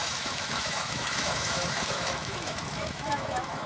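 Injera batter sizzling as it is poured onto a hot griddle over a fire, a steady hiss, with faint voices in the background.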